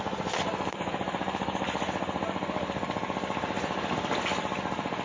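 Small engine running steadily with a rapid even pulse, about eight beats a second. Two sharp clicks about half a second and a second in.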